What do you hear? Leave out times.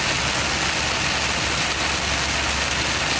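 Steady drone of a lorry's engine heard from inside the cab, with the even hiss of tyres on a rain-soaked road.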